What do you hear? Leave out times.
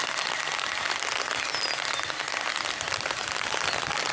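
Rain falling on an umbrella held over the microphone: a steady, dense crackle of small drop hits.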